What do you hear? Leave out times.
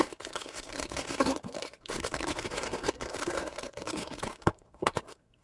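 Parchment paper and food packaging rustling and crinkling as they are handled, in irregular bursts with short silent gaps between them.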